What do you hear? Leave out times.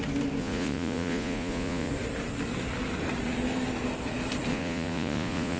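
N-scale model tram running along its track: a small electric motor whirring with the rolling of metal wheels on rail.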